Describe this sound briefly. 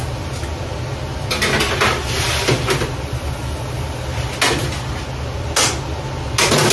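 Baking trays going into an electric range's oven and the oven door shutting: a scrape, a click.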